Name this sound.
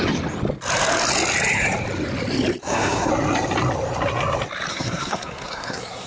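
diesel engine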